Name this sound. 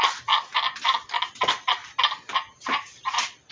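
pig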